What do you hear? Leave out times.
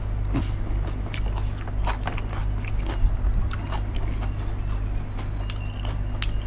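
A person chewing and biting food close to the microphone, with many sharp, crunchy clicks scattered throughout, over a steady low hum.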